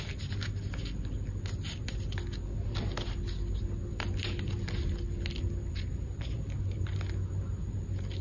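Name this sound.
paper handling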